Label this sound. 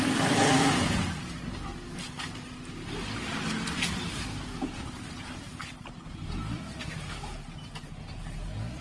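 car engine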